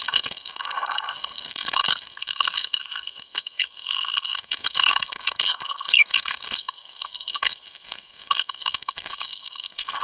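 Irregular small clicks, taps and rustles of hands working on an RC buggy chassis at a workbench, picking up and setting down small metal hand tools and plastic parts.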